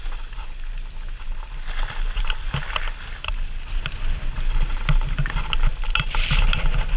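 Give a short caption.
Skis hissing and scraping over snow on a downhill run, with wind rumbling on the microphone underneath.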